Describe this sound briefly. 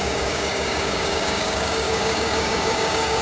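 CNC wood lathe running, its spinning abrasive brush sanding wheel rubbing against a turned wooden spindle to sand and polish it: a steady whir of motors with a continuous rubbing, scouring noise.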